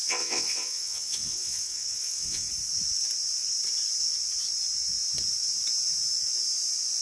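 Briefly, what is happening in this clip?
Bread pakoras deep-frying in hot oil: a steady high sizzle, with a few brief louder sounds over it.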